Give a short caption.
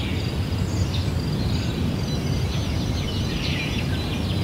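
Morning nature ambience: many small birds chirping and twittering throughout, faint, over a steady low background rumble.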